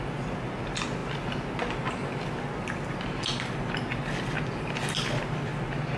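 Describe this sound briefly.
Close-miked chewing and mouth sounds of a person eating, with scattered sharp clicks over a steady low hum.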